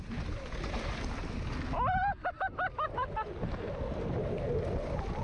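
Wind noise on the microphone over a mountain bike rolling fast down a rocky dirt trail. About two seconds in comes a short run of rising-and-falling pitched calls, lasting about a second and a half.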